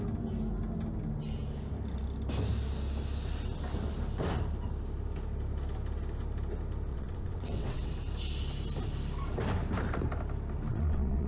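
Dennis Trident double-decker bus under way, its engine a steady low rumble heard from on board, with a few sharp knocks along the way. The engine grows louder near the end.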